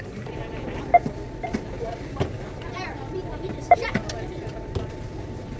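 Store ambience: faint background voices and a faint steady tone under low noise, with a few sharp clicks and knocks, the loudest about half a second in and another about three and a half seconds in.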